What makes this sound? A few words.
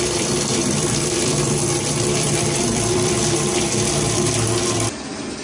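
running water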